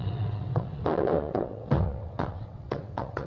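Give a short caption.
Flamenco dancer's shoes stamping on a wooden floor: separate sharp heel and toe strikes at irregular spacing.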